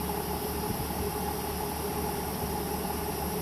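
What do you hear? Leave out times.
Japanese railway level-crossing warning bell sounding steadily, a repeated ringing at an unchanging pitch: the crossing is closed and a Seibu Ikebukuro Line train is approaching.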